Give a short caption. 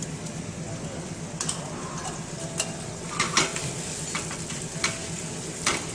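Seafood frying in a small pan over a gas burner, with sharp clinks of utensils against pan and plate over a steady low hum.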